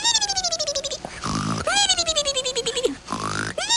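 Exaggerated, comic snoring from a man asleep on a sofa: a rasping snore that jumps up and then slides down in pitch, repeated about every two seconds, three times.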